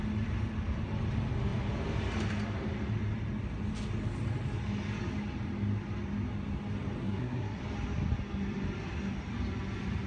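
Sydney Trains Tangara double-deck electric train moving along the platform: a steady rumble of wheels on rail under a low electric motor hum, with a single sharp click about four seconds in.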